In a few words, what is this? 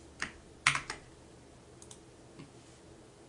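computer keyboard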